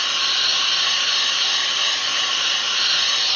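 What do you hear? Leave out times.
Heat embossing tool's fan blowing hot air in a steady hiss as it is played over wet acrylic pour paint to pop surface bubbles and bring up cells.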